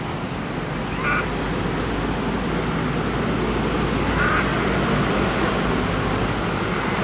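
Baby macaque crying in short, sharp calls, about four of them a couple of seconds apart, over a steady low rumble of distant traffic.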